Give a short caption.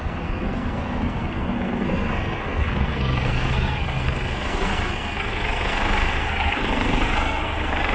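Mercedes Actros 2545 truck's 450 bhp Euro 5 diesel engine idling steadily.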